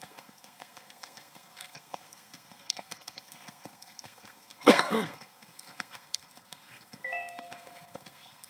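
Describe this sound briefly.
Andalusian horse's hooves beating on arena sand in a steady trotting rhythm.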